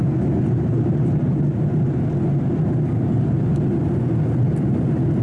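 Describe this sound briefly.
Steady, loud cabin noise inside a Boeing 787-8 airliner in flight, a low drone of engines and rushing air with no change in level.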